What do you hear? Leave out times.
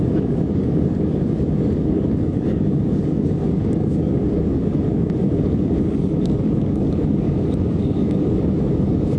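Steady low cabin noise of an Airbus A319 climbing after takeoff: engine and airflow rumble heard from inside the passenger cabin, even in level throughout.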